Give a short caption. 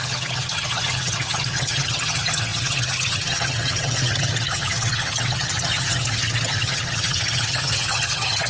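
A stream of water pouring into a small garden fish pond, splashing steadily on the surface, with a steady low hum underneath.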